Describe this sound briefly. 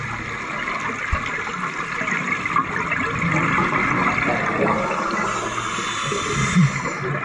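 Scuba regulator breathing underwater.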